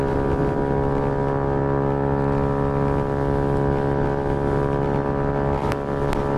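Engine of a modified Honda Ruckus scooter running at a steady cruise, its drone holding one even pitch.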